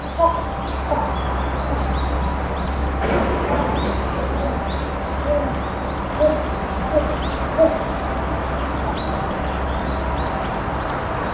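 Small birds chirping many times over, with a few short, louder calls in a lower voice coming in brief runs, over a steady low hum.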